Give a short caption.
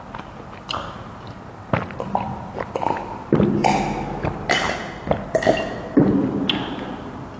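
Close-miked mouth and throat sounds of someone drinking water from a glass jar mug.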